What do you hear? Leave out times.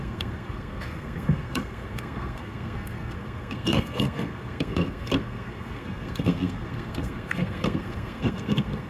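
Scattered small clicks, taps and light rattles of hands working on an open mini PC's motherboard and handling its small parts, over a steady low hum.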